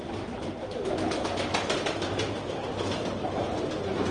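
A flock of Sialkoti pigeons cooing softly as they feed, with many quick clicks of beaks pecking grain off the floor.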